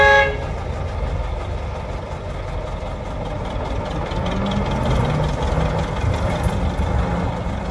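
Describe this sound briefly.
Ruston 48 diesel locomotive's engine running.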